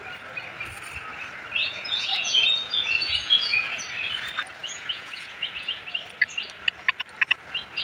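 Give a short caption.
Small birds chirping and calling, many short high notes with some lower calls mixed in, with a few sharp clicks.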